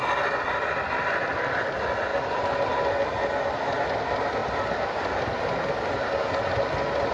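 Finescale O gauge model train coaches rolling along the track, a steady rumble of metal wheels on the rails with a faint steady whine.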